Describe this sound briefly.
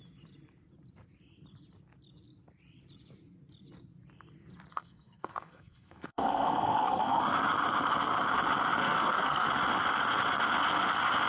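Stovetop moka pot brewing on a gas camping stove.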